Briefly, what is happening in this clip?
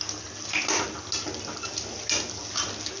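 Steel spoon scraping and clinking irregularly against a metal kadai while stirring a simmering curry, over a steady low hum.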